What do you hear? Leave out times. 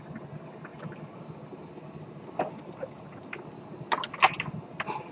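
Tornado foosball table in play.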